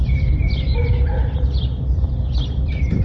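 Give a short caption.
Small birds chirping over and over in short, falling notes over a steady low hum.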